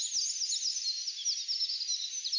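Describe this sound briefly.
Eurasian wren singing: long, loud songs of rapid high trills and twittering notes, one after another with short pauses between.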